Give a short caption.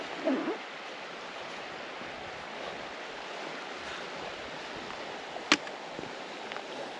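Brook water rushing steadily, with a few sharp clicks.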